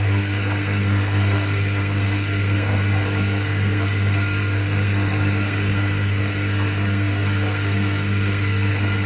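Hoover front-loading washing machine on its main wash: the drum motor hums steadily as the drum turns the laundry through the water, with a wash of water sloshing underneath.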